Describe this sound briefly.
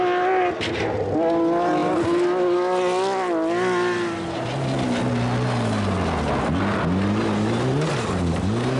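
Rally cars, among them a Porsche 911 and a Lancia Delta Integrale, driven hard in turn on stage.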